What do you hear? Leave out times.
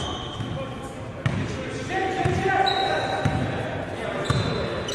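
A basketball bouncing a few times on a hardwood gym floor as players dribble up the court, with players' voices and other court sounds ringing in a large hall.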